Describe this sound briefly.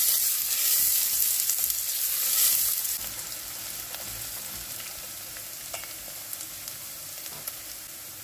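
Chopped onion sizzling as it fries in hot oil in a stainless steel pot.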